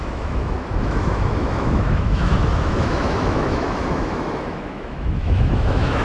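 Surf washing ashore in two swells, with wind buffeting the microphone.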